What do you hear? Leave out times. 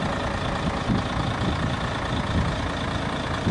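Mercedes-Benz Actros 1846 tractor unit's diesel engine idling steadily.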